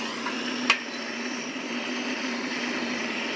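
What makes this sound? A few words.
gas torch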